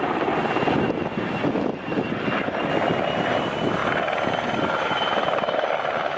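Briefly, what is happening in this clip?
PZL W-3A Sokol helicopter in flight, its main rotor noise running steadily under the high whine of its twin turboshaft engines.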